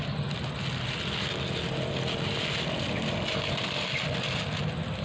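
Thin plastic bag crinkling and rustling in someone's hands, densest from about one and a half seconds in to near the end, over a steady low rumble.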